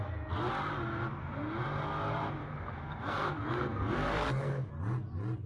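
Monster truck engines revving loudly, their pitch rising and falling over a steady low drone. The sound drops off suddenly about four and a half seconds in.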